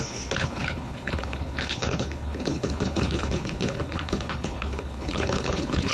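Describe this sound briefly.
Typing on a computer keyboard.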